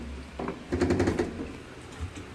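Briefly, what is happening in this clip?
Hands fitting a hose onto a washing machine.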